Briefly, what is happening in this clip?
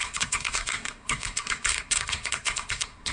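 ABKO K645 mechanical keyboard with GTMX blue clicky switches being typed on fast and continuously, a dense stream of sharp keystroke clicks.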